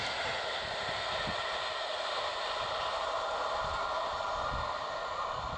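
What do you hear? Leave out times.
Electric-hauled passenger train passing on an electrified main line.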